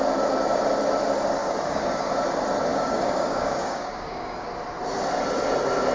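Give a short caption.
Steady mechanical running noise with a faint high whine.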